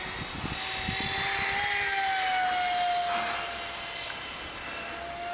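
Electric motor and propeller of a small SkyAngel Bf-109 RC foam warbird whining steadily in flight, its pitch drifting up and down as it passes; loudest about two seconds in, fading, then swelling again near the end. A few low thumps on the microphone in the first second and a half.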